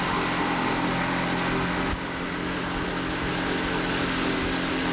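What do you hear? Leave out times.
Small motorboat's engine running steadily under way, with rushing water and wind noise.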